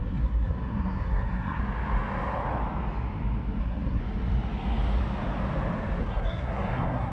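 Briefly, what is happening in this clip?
Steady low wind rumble buffeting the microphone of a bike-mounted camera while cycling, with a few vehicles swelling up and fading away as they pass.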